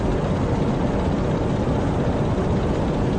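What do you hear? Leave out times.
Diesel engines of a submarine engine room running steadily: a loud, unbroken low drone with no changes.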